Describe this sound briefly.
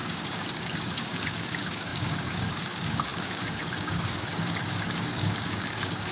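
Steady background hiss like trickling water.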